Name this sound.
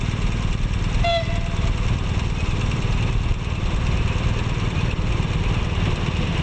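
train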